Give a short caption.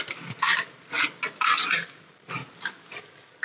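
Two people eating pani puri: irregular crunching and chewing of the crisp fried puri shells.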